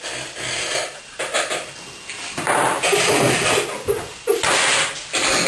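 Men with mouths full of dry breadcrumbs puffing and spluttering air through their lips as they try to whistle, with no clear whistle tone coming out. A sharp knock sounds near the end.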